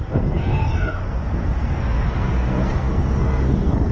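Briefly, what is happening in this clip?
Wind rumbling on the microphone of an action camera on a moving rider in road traffic.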